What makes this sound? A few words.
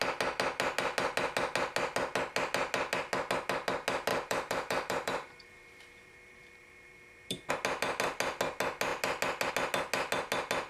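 hammer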